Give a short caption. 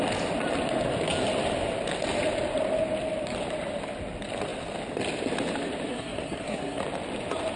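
Hockey skates scraping and carving across the ice, with sharp cracks of sticks striking pucks and pucks hitting the boards, echoing around the rink.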